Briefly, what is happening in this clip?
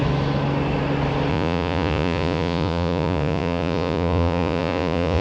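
Tractor engine running steadily as it pulls a working mounted boom sprayer across the field, an even drone with a low hum.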